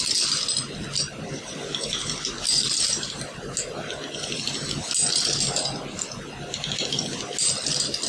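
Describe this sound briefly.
Metal pizza wheel cutter slicing rolled-out dough on a silicone mat.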